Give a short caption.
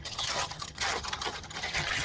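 A sealed cardboard box of trading cards is torn open and its foil card packs are ripped and crinkled open.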